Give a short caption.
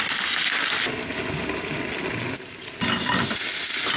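A kitchen knife chopping an onion on an end-grain wooden cutting board, about a dozen quick strokes.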